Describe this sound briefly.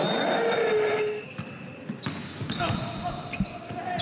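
Basketball bouncing on a hardwood court during live play, with faint players' voices in a large, nearly empty arena hall.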